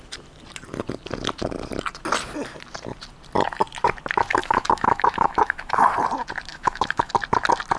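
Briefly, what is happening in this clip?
A French bulldog eating a raw-meat meal.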